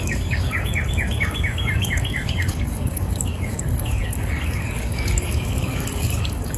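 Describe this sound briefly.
Floating solar fountain pump throwing small jets of water that patter faintly back onto the water of a stone-filled pot.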